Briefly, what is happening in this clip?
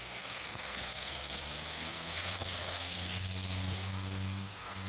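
Compressed air from an air compressor hissing steadily against a spinning fidget spinner, over a low hum that climbs gradually in pitch.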